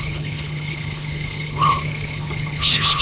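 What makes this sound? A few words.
cat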